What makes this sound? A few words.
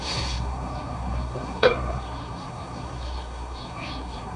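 barbell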